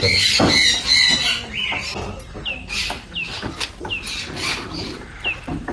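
Birds calling, then a string of short, falling chirps. A single knock comes just under a second in.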